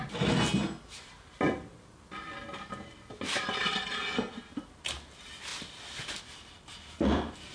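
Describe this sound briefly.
Scattered sharp clicks and knocks of wood and metal hand tools being handled at a workbench, some with a short metallic ring.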